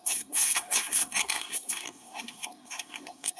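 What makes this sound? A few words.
surgical suction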